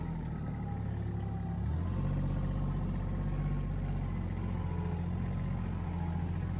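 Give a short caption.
Kubota L3400 tractor's diesel engine running.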